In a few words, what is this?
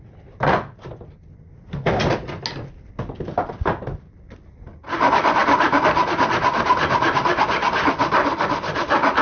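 hand saw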